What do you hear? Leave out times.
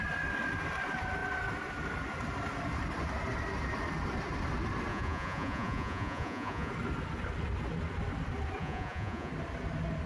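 Motor-flywheel-generator rig running down: a whine that falls steadily in pitch throughout, over a loud mechanical hum, as the machine loses speed and the lamps it feeds go dim.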